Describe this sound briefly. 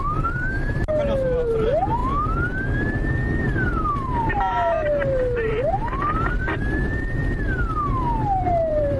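Police car siren wailing, its pitch climbing, holding high.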